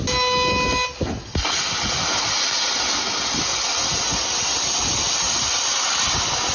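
A 30 kW fiber laser bevel-cutting 30 mm mild steel: the cutting jet and sparks make a steady hiss. Near the start there is a short whistling tone, then a sharp crack just under one and a half seconds in, before the steady hiss sets in.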